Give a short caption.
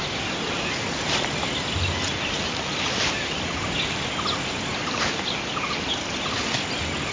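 Outdoor ambience of many birds chirping and calling.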